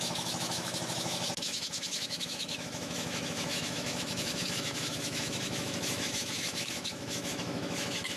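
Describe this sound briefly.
Sandpaper rubbed by hand in rapid back-and-forth strokes over a carved wooden piece, a steady scratchy hiss.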